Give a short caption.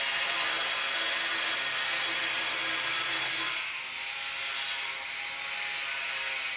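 Power tool running almost without pause, a steady high hiss with tones that shift in pitch a few times.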